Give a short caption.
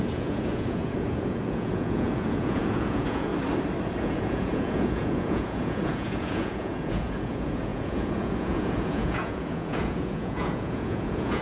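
Freight train cars (boxcars, covered hoppers and tank cars) rolling past: a loud, steady rumble of steel wheels on rail.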